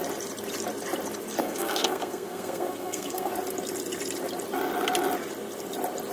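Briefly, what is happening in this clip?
Water running from a kitchen tap into a stainless steel sink while plastic baby-bottle and breast-pump parts are scrubbed with a bottle brush and rinsed. Frequent small knocks and clatters of the plastic parts against each other and the sink.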